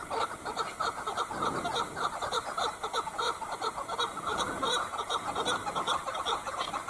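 Chukar partridges calling: a rapid, faint run of short clucking notes, several a second.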